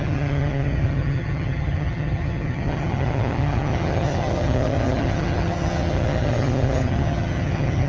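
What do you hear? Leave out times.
An S5000 open-wheel race car's Ford Coyote 5.0-litre V8, heard on board, revving up and down through the corners, climbing in pitch and dropping back several times as the driver accelerates, shifts and lifts. A steady low rumble runs underneath.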